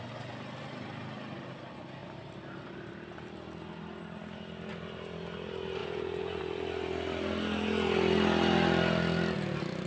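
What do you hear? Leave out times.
Road traffic passing close by.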